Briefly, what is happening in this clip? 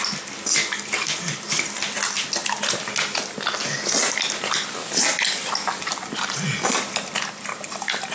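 A dog licking and chewing: faint, irregular wet smacks and clicks of tongue and lips, a few of them louder.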